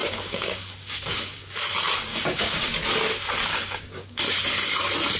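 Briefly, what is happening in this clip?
Irregular rough scraping and crunching strokes, one after another, with no steady tone: hands-on work with a gritty or crumpling material.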